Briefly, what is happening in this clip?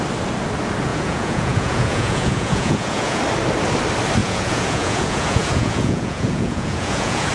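Steady rushing wind and water noise.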